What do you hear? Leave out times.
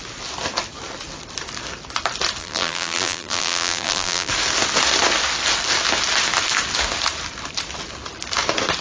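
Plastic bubble wrap crinkling and rustling as it is cut open with scissors and pulled apart by hand.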